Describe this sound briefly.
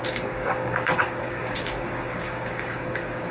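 Small steel nuts, bolts and washers clicking and clinking irregularly as they are picked out and handled, with one louder clack late on.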